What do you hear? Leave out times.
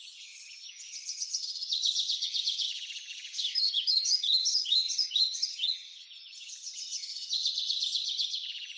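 Forest ambience of high-pitched chirping.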